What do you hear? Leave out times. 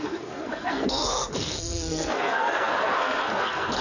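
Studio audience laughing, with a couple of short bursts of hissing noise over it.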